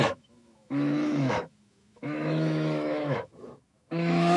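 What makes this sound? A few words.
bear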